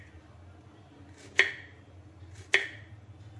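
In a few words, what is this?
knife chopping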